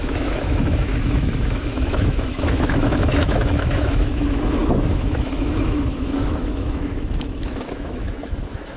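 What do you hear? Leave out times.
Mountain bike riding a dirt trail, heard from a GoPro on the rider.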